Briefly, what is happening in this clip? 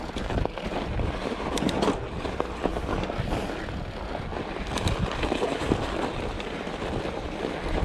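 Mountain bike rolling over rough singletrack: continuous tyre and trail noise with a steady stream of knocks and rattles from the bike over bumps.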